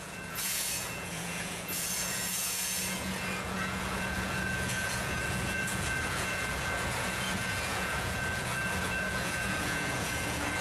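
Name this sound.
train wheels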